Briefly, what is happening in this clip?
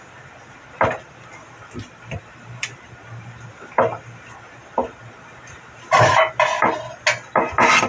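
Kitchen knife cutting through a block of ham and knocking on a wooden cutting board.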